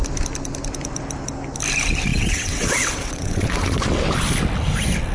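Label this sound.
fish splashing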